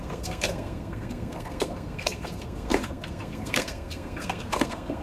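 Steel anchor chain links clinking now and then as hands shift them while a silicone marker is fitted, about nine irregular small clicks over a steady low background rumble.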